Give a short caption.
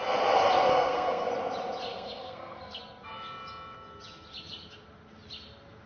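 Bell-like chimes in a relaxation soundtrack.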